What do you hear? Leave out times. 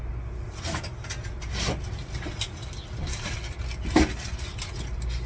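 Scattered clicks, taps and light clatter of small hand tools and parts being handled at a workbench.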